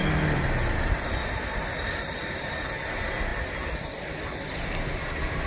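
An engine's steady drone dips slightly in pitch and fades out about half a second in, leaving a low rumble.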